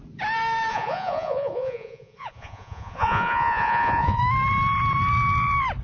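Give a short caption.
A man screaming in terror in four long, high-pitched wails.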